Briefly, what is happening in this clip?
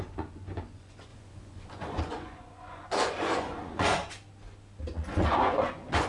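Kitchen prep handling sounds: a few light knocks of vegetables and utensils on a wooden cutting board and bowl.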